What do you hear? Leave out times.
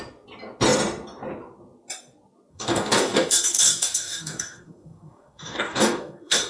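A spoon stirring wet soda bread dough in a ceramic mixing bowl: irregular scrapes and knocks against the bowl.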